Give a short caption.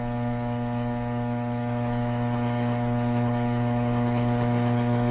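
High-voltage AC arc from two neon sign transformers in parallel (15,000 volts) buzzing across an electrode gap, getting louder as the arc is drawn out longer.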